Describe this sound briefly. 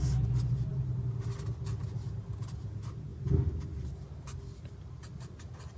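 Sharpie marker drawing on paper: a run of short, quick pen strokes as lines, arrows and labels are drawn.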